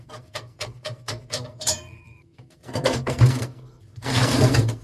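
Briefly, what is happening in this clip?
Stick arc welder laying short tack welds on a steel frame.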